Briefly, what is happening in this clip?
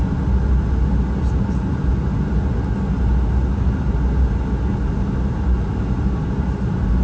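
Cabin noise inside an Embraer E175 regional jet taxiing: a steady low rumble from its twin GE CF34 turbofan engines at taxi power, with a few faint ticks.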